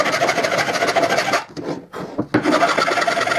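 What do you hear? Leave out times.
Flat metal file rasping in quick back-and-forth strokes on the bottom of a hinge mortise in a wooden box, flattening it. The filing comes in three spells.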